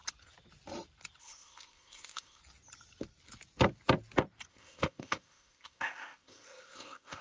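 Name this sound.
knocks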